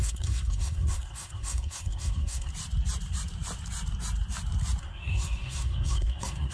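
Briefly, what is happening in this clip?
Trigger spray bottle of waterless car wash being squeezed again and again onto a car's rear panel, a run of short clicks and squirts over a low wind rumble on the microphone.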